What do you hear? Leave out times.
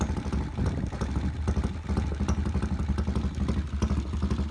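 A 1972 Triumph TR6 Trophy's 650 cc parallel-twin engine fires up on the kick-start.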